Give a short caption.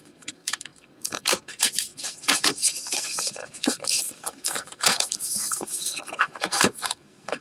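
Cardboard trading-card hobby box being opened and handled by hand: an irregular run of sharp clicks, scrapes and rustles of the lid and inner flaps, with a few knocks as the box is moved on the table.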